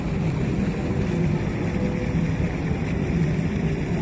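Indoor fountain's water jets splashing steadily into the pool, an even rushing noise with a low hum underneath.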